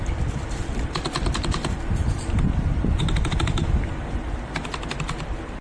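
Keys of a mechanical keyboard being pressed in three quick runs of clacking keystrokes, over a steady low rumble. The sound cuts off suddenly near the end.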